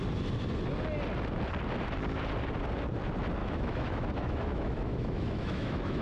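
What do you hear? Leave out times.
Loud, steady wind rush buffeting the microphone of a camera on a moving motorcycle, with the KTM RC125's small single-cylinder engine running underneath at road speed.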